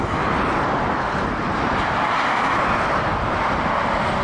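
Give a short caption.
Motorway traffic: a continuous rush of tyres on tarmac and engines from passing cars and heavy lorries, swelling and easing as groups of vehicles go by.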